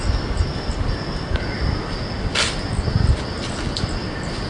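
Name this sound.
insects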